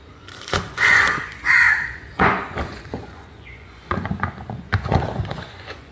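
A crow cawing twice, two harsh calls close together about half a second in. Right after comes one sharp knock on the wooden cutting board, then light taps and clicks as green chillies are set into a ceramic tray.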